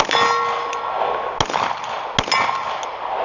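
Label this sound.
pistol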